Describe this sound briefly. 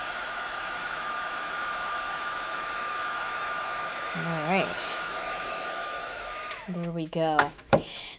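Embossing heat tool blowing hot air in a steady rush with a high whine, melting white embossing powder on card.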